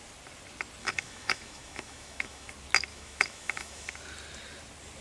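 Kitten eating dry kibble from a plastic bowl: a run of small, irregular crunches and clicks, thinning out about two-thirds of the way through.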